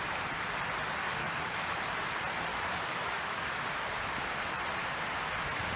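Steady rushing of water, an even hiss with no separate wave crashes, starting abruptly.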